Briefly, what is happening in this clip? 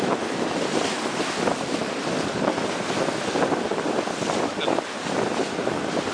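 Wind buffeting the microphone in irregular gusts, with waves splashing around a small aluminium boat on open water.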